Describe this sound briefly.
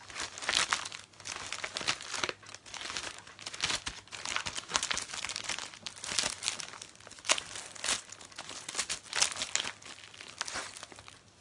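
Clear plastic bags crinkling and rustling in irregular bursts as bagged cross-stitch kits are handled and sorted through by hand.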